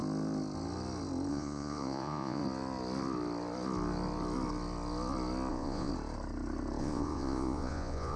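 Small petrol engine of a motorised bicycle revving up and down repeatedly as the rider works the throttle over a dirt track.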